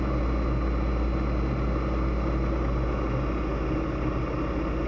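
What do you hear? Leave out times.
Zlín Z-37A Čmelák's nine-cylinder Walter radial engine and propeller running at steady power in flight, heard from inside the open-windowed cockpit.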